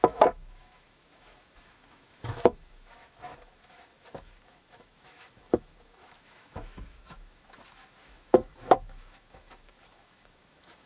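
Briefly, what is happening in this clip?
Wooden poles knocking against one another and the log frame as they are laid into a pole floor.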